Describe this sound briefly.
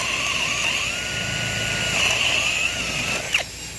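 Cordless drill running in repeated bursts as it bores into plywood form panels, its motor whine starting and stopping abruptly.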